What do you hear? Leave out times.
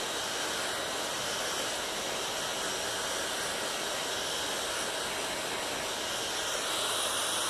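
Handheld hair dryer running steadily, its air rushing through long wet hair.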